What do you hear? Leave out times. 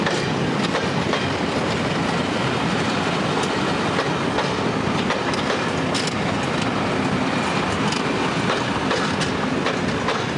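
Freight train of tarpaulin-covered wagons rolling past.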